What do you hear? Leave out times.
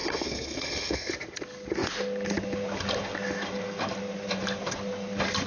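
Front-loading washing machine tumbling a wet load of plush toys: the drum motor hums steadily while the toys slosh and knock against the drum many times.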